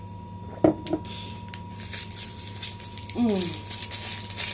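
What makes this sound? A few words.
candy wrapper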